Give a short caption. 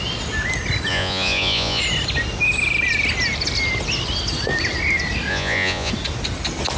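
Wild songbirds chirping and singing in short rising and falling phrases over faint outdoor background.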